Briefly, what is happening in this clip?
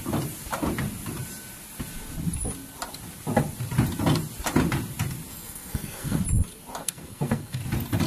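Foldable N95 mask-making machine running its production cycle.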